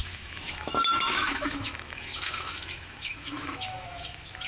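A few light metallic clinks with a short ring about a second in, followed by softer handling noise and faint brief tones.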